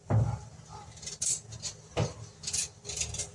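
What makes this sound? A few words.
water tap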